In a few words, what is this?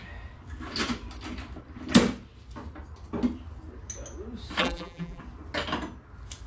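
metal parts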